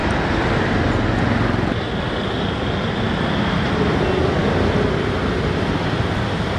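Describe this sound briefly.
Steady road traffic noise: a continuous wash of passing vehicles.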